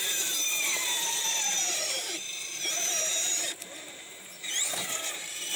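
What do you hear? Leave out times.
RC rock crawler's electric motor and gear drivetrain whining at a high pitch as it crawls up rock. It cuts out and starts again several times as the throttle is let off and reapplied, with the pitch sliding up and down as the motor speeds up and slows.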